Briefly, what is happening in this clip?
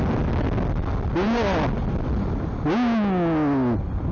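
Motorcycle riding at speed.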